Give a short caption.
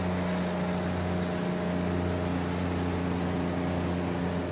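Diesel train running on rails.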